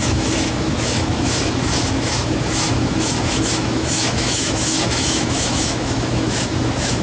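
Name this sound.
pastel sponge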